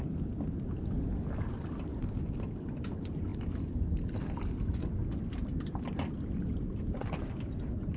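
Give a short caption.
Steady wind rumbling on the microphone, with scattered short clicks and rustles from a nylon cast net being handled as fish are picked out of it.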